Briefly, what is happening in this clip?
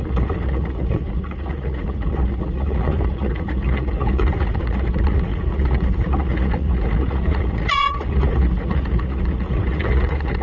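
A motorboat's engine running steadily while under way, under a heavy low rumble of wind and water.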